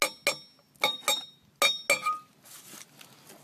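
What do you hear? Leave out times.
Mallet taps on a Speedi-Sleeve installer cup, driving the thin steel repair sleeve onto a crankshaft's rear oil-seal surface.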